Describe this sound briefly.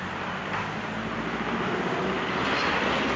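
Motorized pressure-sprayer pump running steadily.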